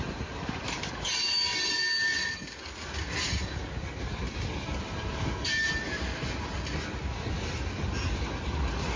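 Freight train of tank cars rolling past: a steady low rumble of steel wheels on rail, with brief high wheel squeals about one and a half seconds in and again about five and a half seconds in.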